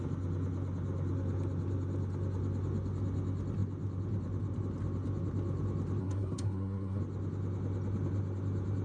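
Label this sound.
helicopter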